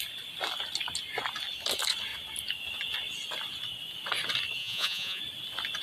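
Irregular crunching footsteps on gravel, the strongest about two seconds in, over a steady high chirring of insects.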